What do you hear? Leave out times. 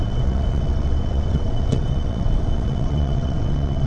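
Light aircraft cockpit noise with the engine at idle: a steady low drone during the glide and flare.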